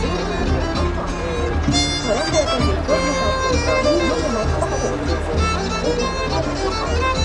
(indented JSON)
{
  "title": "Budapest, Vorosmarty Square, Christmas Fair 2010",
  "date": "2010-11-26 16:23:00",
  "latitude": "47.50",
  "longitude": "19.05",
  "altitude": "117",
  "timezone": "Europe/Budapest"
}